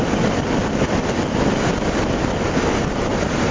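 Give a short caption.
Motorcycle engine running at a steady cruising speed, mixed with wind noise on the camera's microphone.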